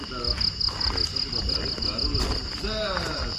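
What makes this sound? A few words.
cricket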